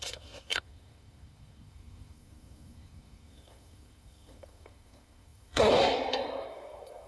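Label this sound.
pistol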